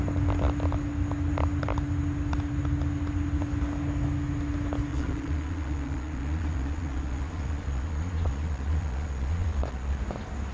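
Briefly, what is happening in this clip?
Outdoor background.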